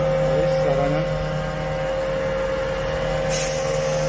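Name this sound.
router motor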